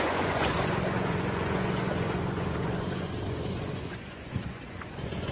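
Shallow surf washing in over rocks at high tide, with wind on the microphone. The wash is loudest at first and grows quieter over the following seconds.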